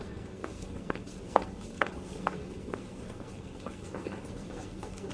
I used a Zoom H6 holding in my hand and entered metro station and ...